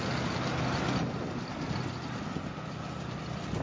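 Truck engine running steadily while it tows a loaded cart, under a hiss of road and wind noise that eases about a second in.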